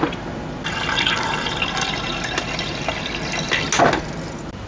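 Refrigerator door water dispenser pouring a stream of water into a glass, with a sharp click at the start and another about four seconds in as the flow stops.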